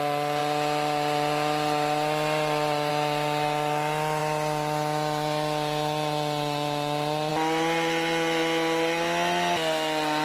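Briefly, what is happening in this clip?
Stihl chainsaw mounted on a Logosol F2 chainsaw mill, running at full throttle while ripping a cedar log lengthwise into bevel siding boards.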